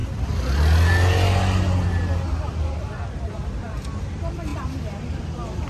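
Small motorcycle passing close by, its engine note loudest about a second in and then fading away, with street crowd voices underneath.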